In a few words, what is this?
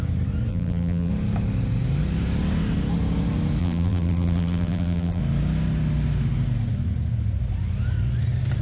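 UTV engine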